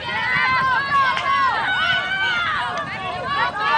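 Several high-pitched voices shouting and calling over one another, players and sideline spectators yelling during soccer play.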